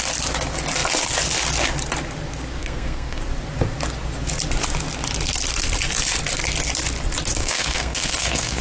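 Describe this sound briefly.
Foil trading-card pack wrappers crinkling and tearing as packs are opened and handled, in irregular bursts.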